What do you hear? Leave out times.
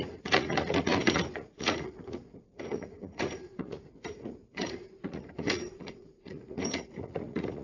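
Cut-glass door knob being turned by hand to unscrew it from its threaded spindle, its grub screw backed off.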